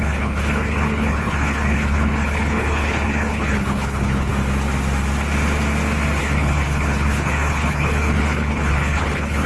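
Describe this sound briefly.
Mitsubishi excavator's diesel engine running steadily as the boom and bucket work, its note shifting with the load, with a few knocks and rattles.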